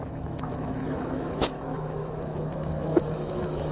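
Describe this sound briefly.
A motor running steadily with a low hum.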